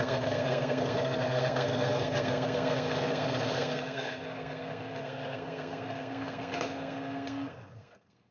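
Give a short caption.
The built-in bean grinder of a PowerXL Grind & Go Plus coffee maker grinding coffee beans: a steady motor whirr in two long runs.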